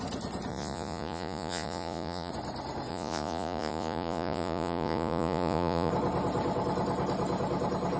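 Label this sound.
nail making machine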